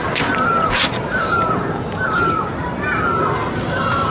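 Birds calling over and over, short falling calls about every half second with fainter high chirps among them. Two sharp knocks come in the first second.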